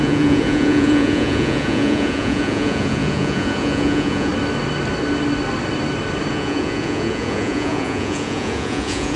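Southern Railway electric multiple-unit local train rolling slowly alongside the platform: a steady electric hum over the rumble of the wheels, easing slightly, with a few sharp clicks near the end.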